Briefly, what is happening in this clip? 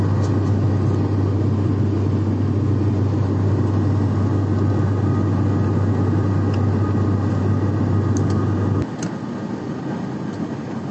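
Airliner cabin noise in flight: a steady engine and airflow drone with a strong low hum.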